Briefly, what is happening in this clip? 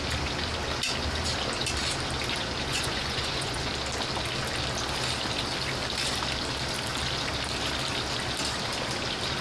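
Starch-coated liver pieces deep-frying in hot oil in a wok: a steady crackling sizzle, with a low steady hum beneath.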